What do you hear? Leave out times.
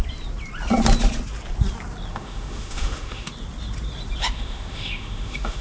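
Mynas and spotted doves flapping their wings as they land on and take off from a bird table, in a few short bursts, over a background of short high bird chirps.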